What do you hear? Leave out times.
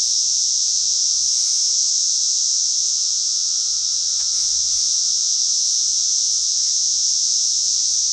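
A steady chorus of insects droning at a high pitch without a break, the summer buzz of the creekside woods.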